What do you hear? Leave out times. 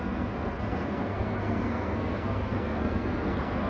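Diesel freight train approaching.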